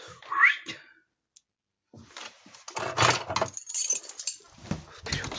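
A short rising squeal about half a second in, then, after a brief gap, a run of rustling and knocking handling noises.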